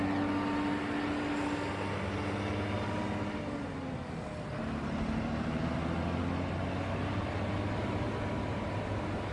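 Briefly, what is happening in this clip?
An engine running steadily.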